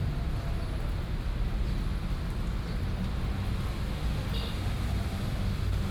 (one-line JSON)
{"title": "民榮公園, Da’an Dist., Taipei City - in the Park", "date": "2015-07-24 15:51:00", "description": "Bird calls, Thunder, Traffic Sound", "latitude": "25.04", "longitude": "121.54", "altitude": "15", "timezone": "Asia/Taipei"}